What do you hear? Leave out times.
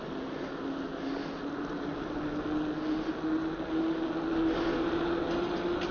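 Steady travel noise from a vehicle in motion, with a hum that rises slowly and evenly in pitch as it gathers speed.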